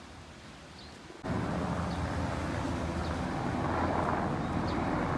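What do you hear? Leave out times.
Outdoor ambience with faint scattered bird chirps.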